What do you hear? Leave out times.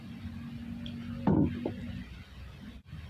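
Handling noises in a wooden outrigger canoe: a few small clicks.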